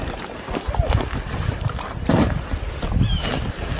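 Irregular footsteps on a dirt trail covered in dry leaves, with brief voices in between.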